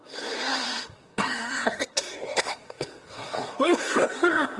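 A man's breathy hiss of air for about a second, then a run of coughs and throat-clearing noises that grow busier near the end.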